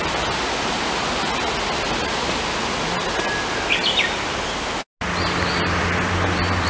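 Outdoor ambience: a steady rushing hiss with a few bird chirps about three and a half seconds in. After a brief cut about four and a half seconds in, a low steady hum comes in and birds chirp repeatedly.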